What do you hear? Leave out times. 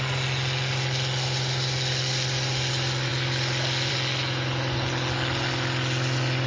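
Farm diesel tractor pulling a weight sled at full throttle, its engine holding one steady pitch under heavy load.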